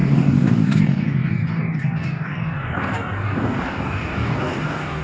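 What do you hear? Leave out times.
A motor vehicle passing by.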